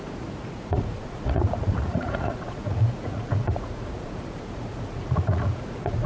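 Underwater handling noise from a speargun and its shaft: several sharp clicks and knocks, with dull low thuds in between, as the gun is handled with a speared octopus on the shaft.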